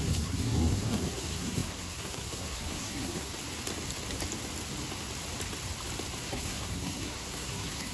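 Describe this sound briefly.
Steady rain falling.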